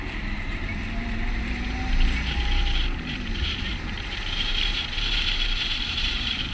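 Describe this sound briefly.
Volvo FH16 700 truck on the move: its 16-litre straight-six engine sets up a steady low drone under tyre and road noise.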